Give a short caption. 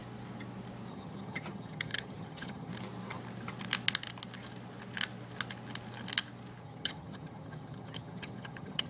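Monk parakeet (Quaker parrot) biting and crunching a piece of food held in its foot.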